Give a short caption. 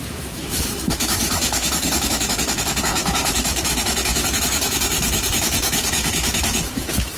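Felt-tip marker scribbling on paper in quick back-and-forth strokes, faint.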